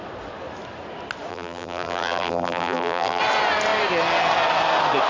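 Crack of a wooden bat hitting a pitched baseball about a second in, followed by a stadium crowd's shouting that swells and stays loud as the fly ball carries.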